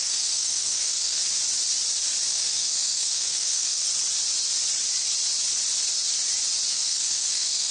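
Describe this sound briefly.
Steady, high-pitched chorus of insects shrilling in the vegetation.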